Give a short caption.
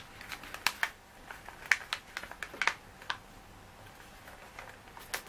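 A sheet of printer paper being folded and creased by hand on a table: irregular crisp crackles and rustles as the paper is turned, flattened and pressed.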